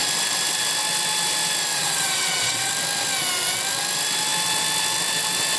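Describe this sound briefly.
Bosch GSB 18-2 RE drill motor whining steadily at low speed as a cobalt HSS-Co bit drills out a hardened M5 screw of 30KhGSA steel. The slow speed is to keep the steel from burning and work-hardening, and it is cutting without dulling the bit.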